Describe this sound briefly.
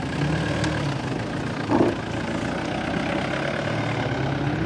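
Off-road SUV engines at work: a Mitsubishi Pajero's engine running at low revs as it crawls down a dirt slope, with a few sharp knocks from the vehicle.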